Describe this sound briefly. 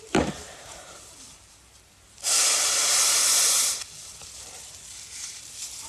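Rubbing and rustling as a cloth and skincare bottle are handled close to a phone microphone, with a couple of sharp knocks.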